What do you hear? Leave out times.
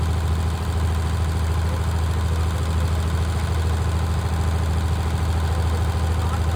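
Boat engine running steadily while underway: a loud, even low drone that does not change, with the wash of the boat's wake.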